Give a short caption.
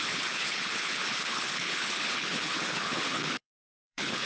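Heavy downpour during a thunderstorm, a steady hiss of rain with no thunder, broken several times by sudden brief dropouts to silence.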